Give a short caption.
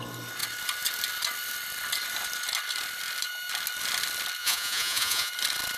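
Stiff brush scrubbing a cast-iron drill press head in a parts washer, with cleaning fluid trickling and scattered clicks and knocks as the part and brush are handled. A faint steady high whine runs underneath.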